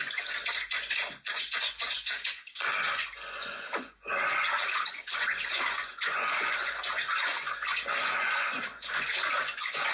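Water splashing in a kitchen sink as a person washes himself by hand, in uneven surges and splashes, with a brief lull about three and a half seconds in.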